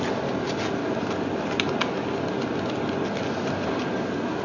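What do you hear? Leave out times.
Ragdoll kittens pawing and scratching at a fabric pet tent's flap: scattered soft scratches and taps.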